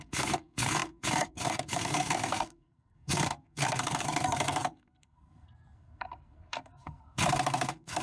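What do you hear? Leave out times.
Pneumatic impact wrench with a socket on an extension, driving a seat-belt bolt in. It fires in quick short trigger blips.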